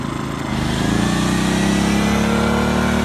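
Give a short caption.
Small portable inverter generator running steadily.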